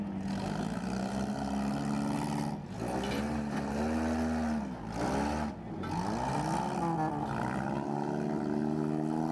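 Demolition derby cars' engines revving hard, the pitch rising and falling again and again as the drivers accelerate and back off.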